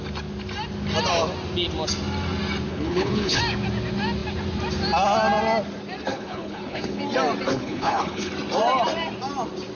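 Several men's voices talking and calling out over a steady low mechanical hum, like an idling motor, that drops away in the last few seconds.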